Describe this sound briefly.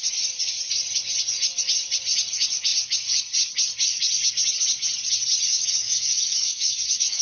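Insects chirping: a dense, high-pitched pulsing at a fast, even rate that keeps going without a break.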